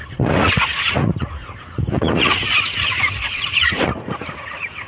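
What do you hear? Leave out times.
A large flock of broiler chickens clucking and peeping in a dense, irregular chorus.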